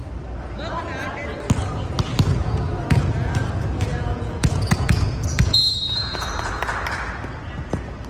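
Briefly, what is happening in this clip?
Players' voices in a large gym.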